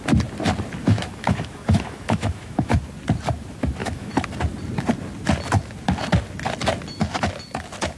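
Hoofbeats of a horse walking: an uneven clip-clop of about two to three hoof strikes a second.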